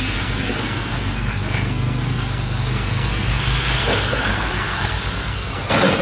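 Steady low mechanical hum with a hiss over it, and a single sharp knock about six seconds in.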